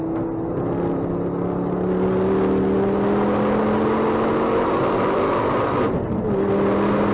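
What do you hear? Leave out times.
Ford Focus ST track car's engine heard from inside the cabin, driven hard on track. Its pitch climbs under acceleration and drops sharply several times at gear changes or lifts, with surges of rushing road and wind noise.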